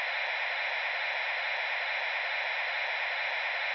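Steady static hiss, like white noise with the low end cut away, cutting in suddenly and holding at one even level.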